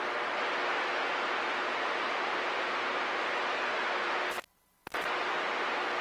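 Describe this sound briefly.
CB radio receiver hissing with steady band static on an open channel.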